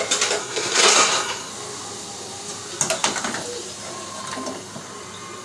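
Kitchen utensils and crockery clattering and scraping: a few light clicks, then a brief loud scrape about half a second in, and more clicks about two and a half seconds in.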